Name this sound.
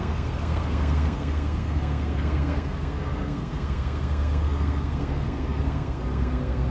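truck engine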